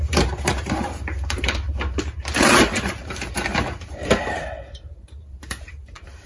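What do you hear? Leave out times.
Clicks and rattles of hands handling a refrigeration hose and brass fittings at a compressor's tubing.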